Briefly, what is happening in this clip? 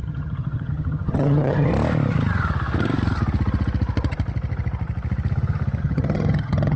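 Honda RTL four-stroke single-cylinder trials motorcycle running at close range, mostly at a low steady idle.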